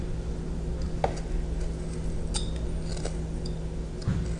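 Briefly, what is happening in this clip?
Small carving knife slicing into a block of jelutong: scattered short, crisp cuts and snicks as small chips come away, with no regular rhythm.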